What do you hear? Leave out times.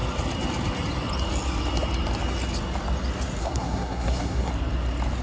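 A bicycle being ridden over tarmac and paving: steady tyre and wind rumble, with scattered clicks and rattles from the bike over bumps.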